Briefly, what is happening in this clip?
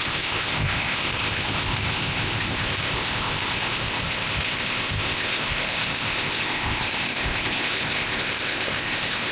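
N scale model freight train running along the track, led by ScaleTrains ET44AC diesel locomotives: a steady, crackly rush of small wheels and motors with a low hum underneath.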